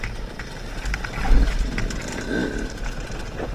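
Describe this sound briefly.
KTM two-stroke enduro motorcycle engine revving up and down on a rocky trail.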